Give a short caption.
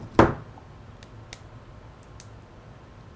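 Metal pliers set down on a tabletop.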